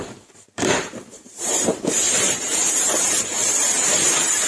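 Two short knocks, the second louder, then several seconds of steady scraping or rubbing on a workpiece.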